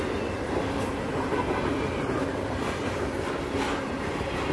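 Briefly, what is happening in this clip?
A freight train's flatcars loaded with garbage containers rolling past close by: steel wheels running steadily on the rails with a continuous rumble and clatter.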